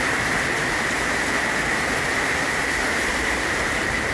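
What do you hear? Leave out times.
Heavy monsoon rain pouring steadily as a dense, even hiss.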